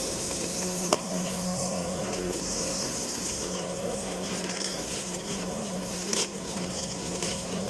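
Steady machine hum with an even hiss, with the crinkle of a clear plastic garment bag being handled and a few sharp clicks, the sharpest about a second in.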